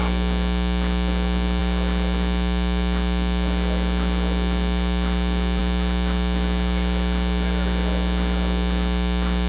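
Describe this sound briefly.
Loud, steady 60 Hz mains hum with a buzz on top, unchanging throughout. It is ground-loop interference induced into the recording by powering the camera from its AC adapter while filming.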